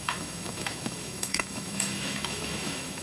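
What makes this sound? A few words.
computer mouse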